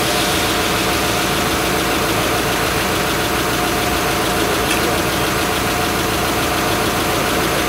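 Audi A4 car engine idling steadily while stopped at a closed level crossing.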